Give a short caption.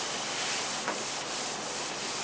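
A cloth duster wiping marker off a whiteboard: faint rubbing.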